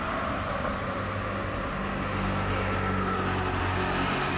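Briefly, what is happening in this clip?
Road traffic: motor vehicle engines running and passing, with a low engine hum that shifts in pitch.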